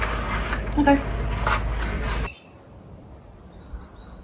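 A steady, high insect trill, with a few light knocks of wooden planks being handled over a low background hum. About two seconds in, the background cuts off abruptly, leaving only the faint trill.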